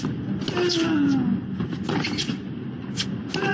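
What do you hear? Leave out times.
Tennis rally.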